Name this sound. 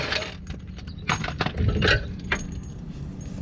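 impact wrench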